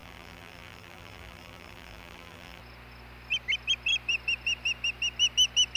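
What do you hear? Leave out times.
Osprey calling.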